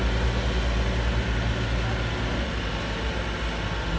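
Safari truck's engine running as it drives slowly along a dirt track, heard from inside the cab. The steady low drone changes note about one and a half seconds in.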